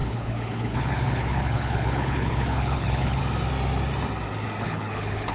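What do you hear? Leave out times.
Two diesel tractor engines, a Mahindra 575 and a Solis 4515, running hard under load as the coupled tractors pull against each other. The steady engine drone shifts pitch a few times as the load changes.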